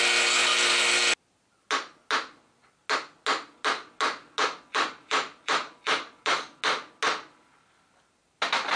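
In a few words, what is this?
grinder, hammer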